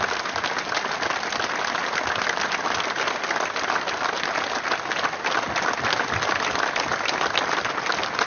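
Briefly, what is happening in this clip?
A large outdoor crowd applauding.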